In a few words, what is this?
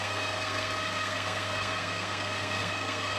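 lathe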